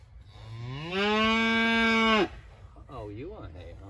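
A calf moos once: one long call that rises in pitch, holds steady for over a second, then cuts off sharply.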